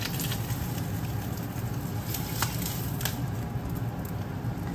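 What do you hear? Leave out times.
An egg sizzling in a hot cast iron mini wok.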